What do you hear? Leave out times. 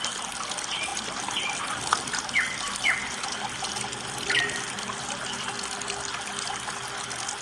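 Water of a small stream trickling and splashing over a log, frothing into bubbles.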